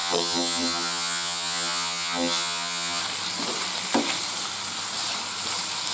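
Sliced bitter melon stir-frying in a metal pan: a steady sizzle, with the spatula scraping and knocking against the pan every second or so.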